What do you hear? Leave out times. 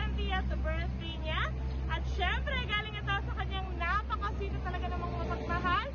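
A woman talking continuously, with a low rumble of street traffic behind her.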